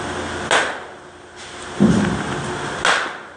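Two sharp cracks of an Easton baseball bat hitting balls, about two and a half seconds apart, each ringing briefly as it fades.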